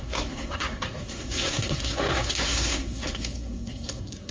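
Plastic toy packaging rustling and crinkling as it is handled, with a few light knocks; the loudest rustle comes a little past two seconds in.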